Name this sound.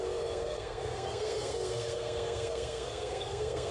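RC model motor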